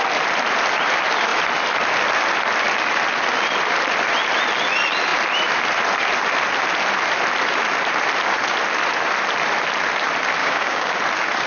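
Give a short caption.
Audience applauding steadily.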